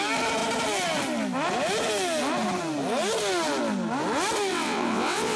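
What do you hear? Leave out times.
Kawasaki Ninja ZX-14R and ZX-10R inline-four superbike engines revved hard while standing still. The pitch climbs and drops in quick, repeated throttle blips with no pause, and at times two engines overlap. The ZX-14R breathes through an aftermarket Brock's slip-on exhaust.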